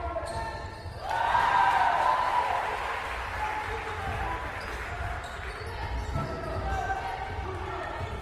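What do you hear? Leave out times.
Indoor basketball game sounds in an echoing sports hall: loud shouting voices around a shot at the basket, with the ball bouncing and short knocks on the wooden court.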